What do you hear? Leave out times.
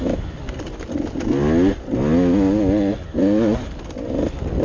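2023 GasGas 85 two-stroke dirt bike engine revving up and down over and over as the throttle is worked through the trail's turns. The pitch keeps rising and falling, with brief dips where the throttle is closed.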